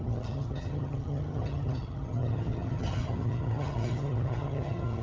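Seibu 30000 series electric train running along the line: a steady low rumble of wheels on rails, with a few faint clicks.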